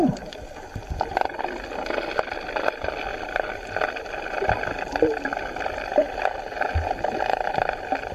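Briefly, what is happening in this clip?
Muffled water sound picked up by a camera held underwater: a steady gurgling wash of water.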